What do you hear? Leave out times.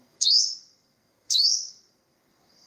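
Male sunbird singing.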